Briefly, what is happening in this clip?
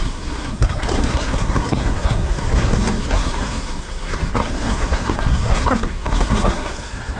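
Mountain bike riding down a dirt trail: tyres rolling over the ground with a steady rumble, and the bike knocking and rattling over bumps, swelling louder and easing off as the trail changes.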